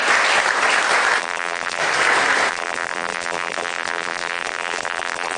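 Lecture-hall audience applauding steadily after a talk ends.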